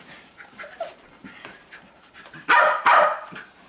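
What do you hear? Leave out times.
Jack Russell terriers panting during play, with a few short bursts of loud barking.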